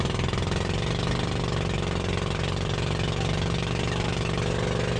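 Boat engine running steadily, with a fast, even firing beat.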